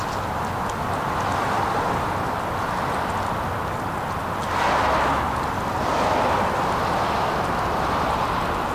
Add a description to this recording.
equipment used: Korg Mr 1000, This was taken on some abandon train tracks between to murals of graffitti, i walk towards some water falling from the Turcot Int. at the end